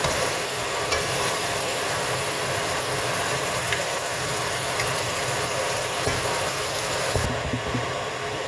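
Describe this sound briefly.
Sliced beef and zucchini sizzling in a wok while a spatula stirs and scrapes them, with scattered clicks of the spatula against the pan.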